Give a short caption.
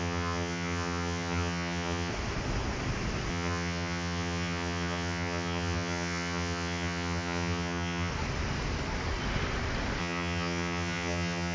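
Steady wind noise rushing over the microphone, an even hiss and rumble with no clear events.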